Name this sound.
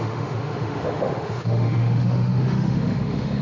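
engine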